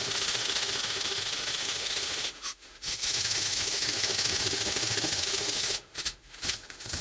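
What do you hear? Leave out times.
Rusty steel trowel blade being sanded by hand, rubbed back and forth on sandpaper to take off the rust: a dry, scratchy hiss in strokes.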